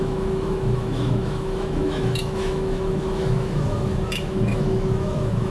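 Steak knife and fork cutting steak on a ceramic plate: about three sharp clinks of metal cutlery against the plate over a steady low hum.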